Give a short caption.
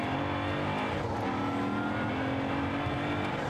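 Pagani Huayra BC's twin-turbo V12 heard from inside the cabin while driving.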